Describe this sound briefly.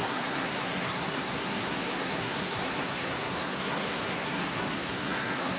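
Steady, even rushing of falling water, constant throughout.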